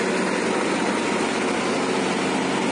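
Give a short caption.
Off-road 4x4 engine revving in repeated rising and falling surges as the vehicle works its way up a muddy track.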